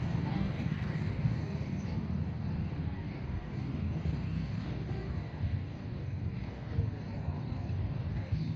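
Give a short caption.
Street and market ambience: motorbike and car engines running past, with people talking.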